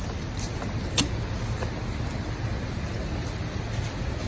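An engine running steadily nearby, a low continuous rumble, with one sharp metallic click about a second in.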